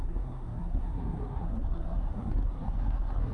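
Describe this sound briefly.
Loud, steady low rumble of road traffic, with a faint engine hum and no distinct events.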